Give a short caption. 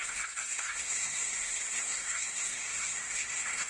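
Tap water running and splashing into a stainless steel sink and a metal bowl as raw chicken pieces are rinsed by hand: a steady, loud gushing hiss.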